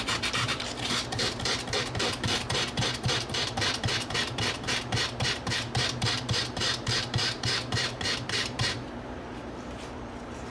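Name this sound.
sandpaper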